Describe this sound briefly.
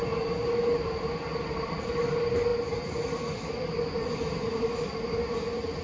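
Tokyu 5050 series train running through a subway tunnel, heard from inside the car: steady rumble of wheels and tunnel noise.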